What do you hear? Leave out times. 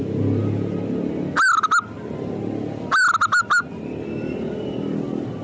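Zebra dove (perkutut) calling.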